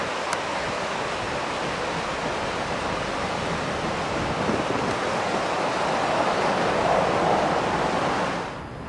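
Steady rushing of river rapids, with no distinct events, cutting off abruptly about eight and a half seconds in to a much quieter background.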